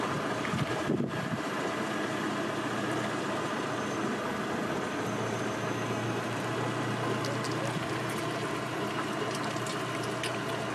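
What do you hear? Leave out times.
Car engine idling steadily as the car creeps slowly forward over the road.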